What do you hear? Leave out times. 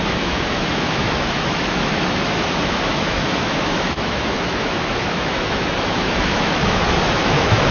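Steady rush of water from a cascading mountain stream and waterfall.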